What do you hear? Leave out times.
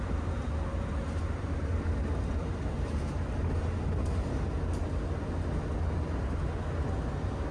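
Steady low rumble of a moving vehicle, heard from inside the cabin.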